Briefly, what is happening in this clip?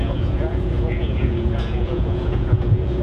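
Shipboard machinery on deck at sea: a loud, steady low rumble with a constant mid-pitched hum running through it.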